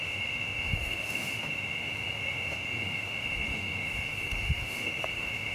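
Steady, unbroken high-pitched chorus of night insects such as crickets, with a few soft low thumps about half a second in and near four and a half seconds in.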